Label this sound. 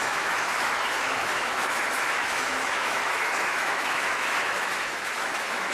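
applause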